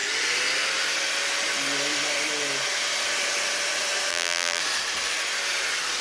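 Angle grinder with a cutting disc starting abruptly and running at a steady high pitch while cutting through a length of roof drip trim; near the end its pitch falls as it winds down.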